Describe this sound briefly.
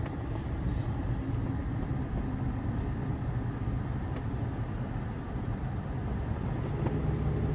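Steady low rumble of a car being driven, heard from inside its cabin: engine and tyre noise on the road.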